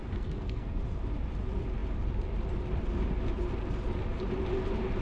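Steady low rumble of riding a bicycle along a paved bike path: tyre and wind noise, with a faint steady hum that grows stronger in the second half.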